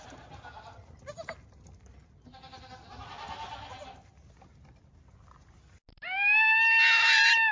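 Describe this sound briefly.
A herd of goats bleating, many overlapping calls, for most of the stretch. Later come a run of loud, high calls that rise and fall.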